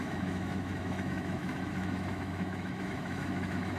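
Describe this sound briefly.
Kubota DC70 Plus rice combine harvester's diesel engine running steadily with a low, even drone while the machine cuts and threshes standing rice.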